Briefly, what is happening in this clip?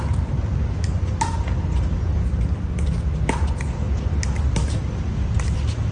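Pickleball paddles striking a plastic pickleball back and forth in a rally.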